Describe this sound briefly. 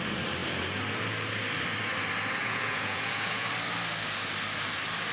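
Super Stock pulling tractor's turbocharged diesel engine at full power through a pull.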